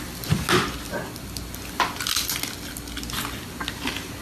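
A chimichanga scraping through ice cream in a white ceramic bowl. There is one sharp knock against the bowl about half a second in, then a few faint crunches as it is bitten.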